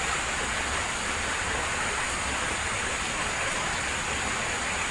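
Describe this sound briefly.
Steady rushing of water: an even, unbroken hiss with a faint steady high tone above it.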